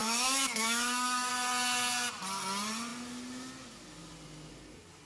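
Snowmobile engine revving hard at full throttle as the sled launches off the bank and skims across open river water. The pitch climbs, holds high, dips briefly about two seconds in, climbs again, then fades as the sled moves away near the end.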